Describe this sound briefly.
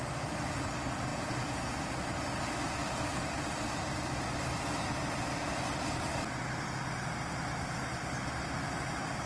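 Combine harvester's diesel engine and threshing machinery running steadily under load while harvesting rice, a continuous low drone.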